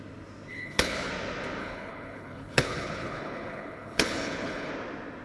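Heavy medicine ball slammed onto a rubber gym floor four times, about every one and a half seconds, each a sharp smack followed by a long echo.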